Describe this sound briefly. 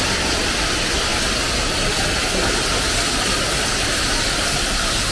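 Steady indoor background noise of a shopping mall: a low, even rumble and hum with no distinct events.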